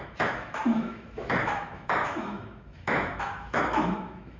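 Table tennis rally: the ball clicks sharply off the paddles and the table, about ten hits in quick, uneven succession, each ringing out briefly.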